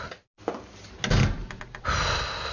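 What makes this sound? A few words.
sigh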